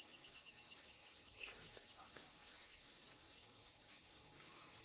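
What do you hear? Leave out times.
Steady, loud chorus of insects in tropical bush, a continuous high-pitched buzz.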